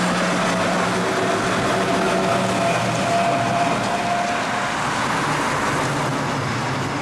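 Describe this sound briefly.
Trams and cars passing on a city street.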